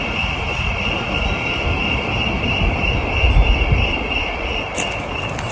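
Crickets chirring in a steady, high-pitched chorus that fades out just before the end, over the low rush of the river. Low rumbles come through around the middle, and a few faint clicks near the end.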